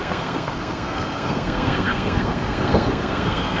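Wind buffeting the microphone in a steady, gusty rumble, with small waves splashing on choppy water.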